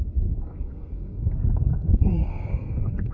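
Water washing along a fishing kayak's hull as a big hooked fish tows it, with wind rumbling on the microphone and a strained breath from the angler about two seconds in.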